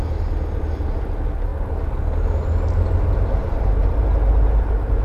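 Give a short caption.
Heavy truck's diesel engine and road noise heard inside the cab while driving.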